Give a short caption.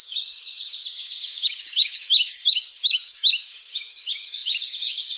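Songbirds chirping in a busy, continuous chorus of quick high notes.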